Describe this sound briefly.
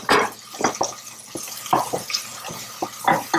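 Wooden spoon stirring onions and garlic sautéing in oil in a stainless steel saucepan.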